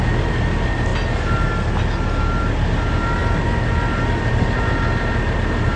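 The McDonnell Douglas MD-11's three jet engines give a steady low rumble as it touches down. From about a second in, a vehicle's reversing alarm beeps steadily, about once a second.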